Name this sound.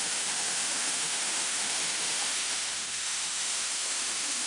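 fountain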